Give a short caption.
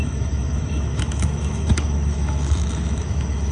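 Outdoor insect chorus: one steady high-pitched insect trill over a low steady rumble, with short bird calls in groups of two or three heard a few times.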